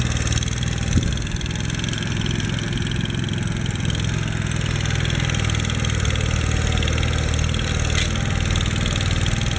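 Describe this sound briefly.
Engine of the Mountaineer, a walk-behind machine fitted with a snow cannon, running steadily under load while it throws snow.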